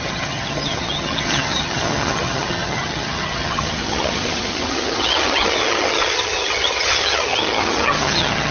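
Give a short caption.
Seaside ambience: a steady rushing of sea water and wind, with a few short bird chirps.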